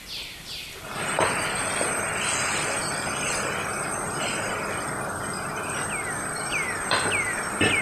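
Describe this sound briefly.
Blended chili paste bubbling and sizzling in oil in a wok.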